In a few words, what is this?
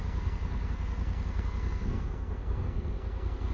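motorcycle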